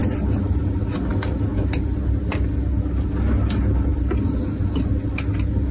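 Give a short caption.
Small steel planetary gears and a metal pick and tweezers clicking and clinking as the gears are lifted out of a cordless drill's gearbox and set down: scattered single clicks with a few quick clusters, over a faint steady hum.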